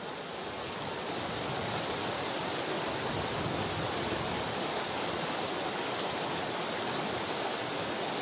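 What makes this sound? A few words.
stream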